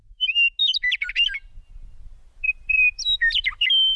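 A songbird singing two short phrases, each a clear whistled note followed by a quick run of chirps.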